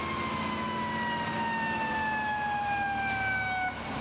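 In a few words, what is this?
siren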